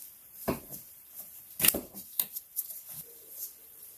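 Plastic quick-release fuel hose connectors on the fuel filter housing of a 1.6 HDi diesel engine being pushed and pulled off by hand. They make scattered small clicks and knocks, the sharpest about half a second in and just under two seconds in.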